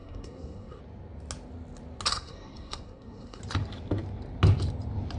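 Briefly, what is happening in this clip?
Scattered small clicks and taps of a metal-tipped hand tool prying at a smartphone's motherboard and its flex-cable connectors.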